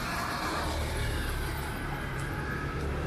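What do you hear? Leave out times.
Street traffic.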